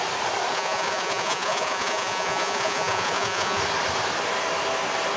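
Handheld hair dryer running steadily while drying a small white dog's fur: an even rush of air with a faint steady motor whine.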